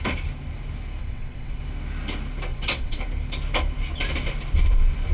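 Pontiac 455 V8 in a Buick wagon idling, a low rumble heard from inside the cabin, with scattered light clicks and rattles. A short, louder low thump comes about four seconds in.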